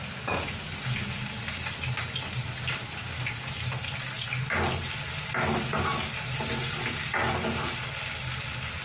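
Green chillies frying in hot oil in a kadhai, a steady sizzling hiss, with a few sharp scrapes of a spoon against the pan as they are stirred, the loudest near the end.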